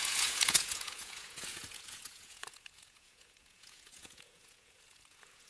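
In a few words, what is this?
leaf litter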